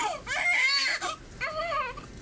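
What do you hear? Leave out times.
Newborn baby crying: a run of short wails with wavering pitch and quick breaths between them.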